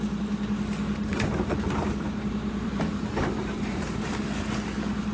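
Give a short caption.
Diesel engine of a Crane Carrier low-entry garbage truck running steadily.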